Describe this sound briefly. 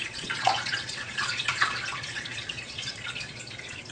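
Water dripping and splashing from watery paper pulp.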